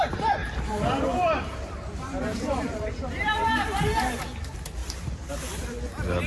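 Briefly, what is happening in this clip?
A football being kicked on an artificial-turf pitch.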